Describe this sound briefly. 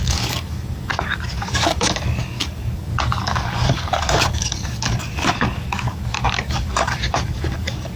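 Hands handling a phone's retail box and cellophane-wrapped accessories: irregular crinkling of plastic wrap with light clicks and scrapes of cardboard, over a low steady hum.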